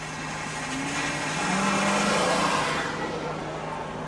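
A vehicle passing close by: its road noise swells and fades over about two seconds, heard from inside a stopped car over a steady low hum.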